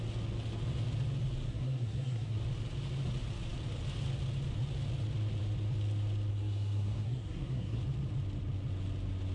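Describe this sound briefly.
Chevrolet Corsa Wind's engine droning steadily at highway cruise, heard from inside the cabin, over tyre noise on the wet road and heavy rain on the car.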